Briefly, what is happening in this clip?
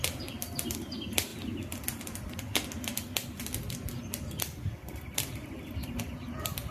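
Wood campfire crackling, with frequent irregular sharp pops and snaps over a low rush of burning flame.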